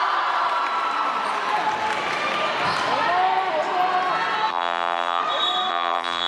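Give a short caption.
A basketball bouncing on a wooden gym floor, among players and spectators talking and calling out, all echoing in a large hall.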